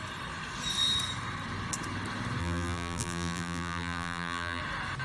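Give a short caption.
Steady hum of street traffic.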